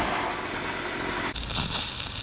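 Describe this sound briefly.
Quick cuts of metalwork: an angle grinder's whine fades out.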